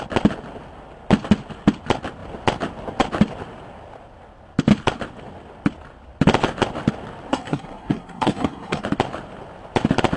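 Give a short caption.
Fireworks display: aerial shells bursting overhead in a rapid, near-continuous run of bangs and crackles, with a few brief lulls.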